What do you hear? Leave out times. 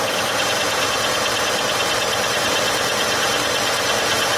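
Old Chevy Nova engine idling steadily with the hood open, freshly revived after sitting for years, while its carburetor is adjusted with a screwdriver.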